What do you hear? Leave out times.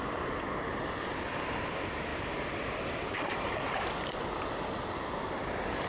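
Steady rushing noise of wind on the camera's microphone beside the water, with a few sharp handling clicks from the fish grip and scale.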